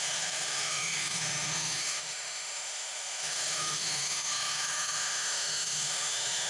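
Hand-held angle grinder cutting through sheet-metal tin, a steady whine with grinding hiss. The running note weakens from about one and a half seconds in and picks up again about a second and a half later.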